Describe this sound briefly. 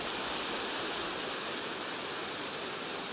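Steady rushing noise of wind buffeting the microphone on a bicycle ride down a muddy mountain dirt road.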